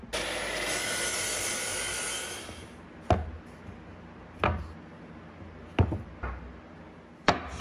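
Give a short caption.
Plastic-and-steel bar clamps clattering on a wooden workbench.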